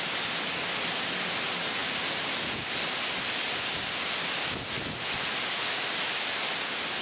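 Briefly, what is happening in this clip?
Cyclone-force wind rushing through palms and trees as a loud, unbroken noise, with gusts buffeting the microphone in irregular low rumbles.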